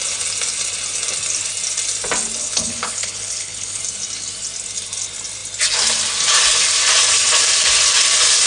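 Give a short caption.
Clarified butter sizzling lightly in an enamelled cast-iron Dutch oven.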